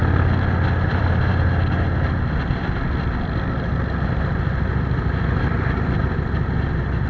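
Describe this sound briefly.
Cruiser motorcycle engine running steadily at road speed, heard from the rider's seat with wind rushing past the microphone.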